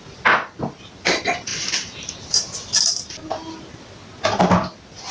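Kitchen clatter of a cooking pot and seasoning containers being handled on a countertop: a run of short knocks and clinks, loudest near the start and again about four and a half seconds in.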